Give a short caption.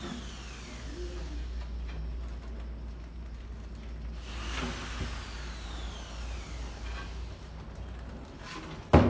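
Rats scrabbling and scratching on wood and glass, heard as three long scraping, rustling swells.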